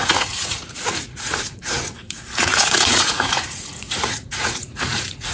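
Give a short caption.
Metal spoon stirring and scraping a thick poppy-seed paste around a plastic bowl, in irregular scratchy strokes with sharp clicks.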